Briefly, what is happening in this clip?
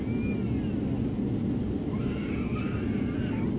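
Steady low cabin drone of a jet airliner in cruise flight, the engine and airflow noise heard from inside the cabin at a window seat.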